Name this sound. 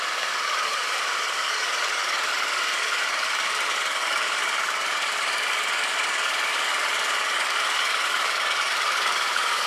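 scooter engine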